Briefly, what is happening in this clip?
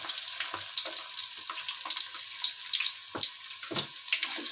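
Chopped shallots and garlic frying in hot oil in a wok.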